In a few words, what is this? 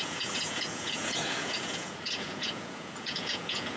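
keyboard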